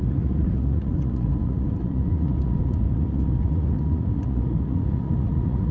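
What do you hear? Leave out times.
Steady low rumble of jet engines and rushing air heard inside the cabin of an Airbus A320-family airliner climbing out just after takeoff, with a faint steady whine above it.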